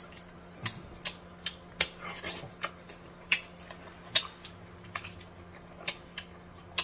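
Close-miked chewing of a spoonful of grilled conch stew with white rice: sharp wet mouth clicks and lip smacks at irregular intervals, about two a second, over a faint steady hum.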